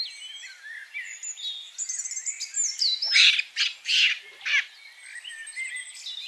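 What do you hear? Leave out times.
Several wild songbirds chirping and singing, with short overlapping calls and trills.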